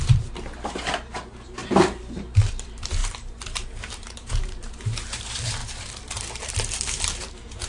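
Foil-wrapped trading card packs crinkling as they are lifted out of a cardboard box and stacked on a table, with soft knocks as packs are set down.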